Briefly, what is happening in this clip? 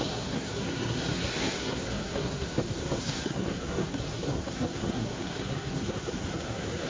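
Riding noise from a bicycle-mounted camera: steady wind and road rumble, with cars passing close by. Scattered short rattles come through over bumps in the road.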